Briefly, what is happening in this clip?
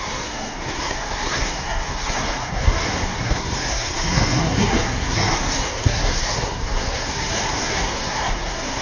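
Wind rushing over the microphone of a skier's body-worn camera, a steady low rumble, mixed with the hiss of skis sliding over granular spring corn snow.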